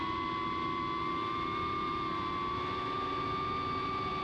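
Cinewhoop FPV quadcopter's brushless motors and ducted propellers in flight: a steady high whine over a hiss of air, its pitch rising slightly about a second in and then holding.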